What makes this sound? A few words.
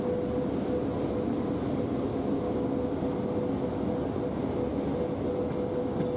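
freight train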